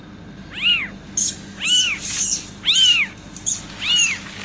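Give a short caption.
Kittens mewing.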